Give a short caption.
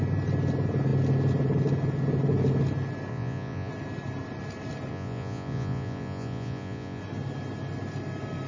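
Helicopter cabin noise: the steady drone of the engine and rotor, with a faint steady high whine.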